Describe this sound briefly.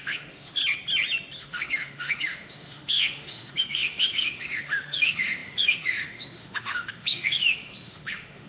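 Male red-whiskered bulbul chattering during its courtship wing display.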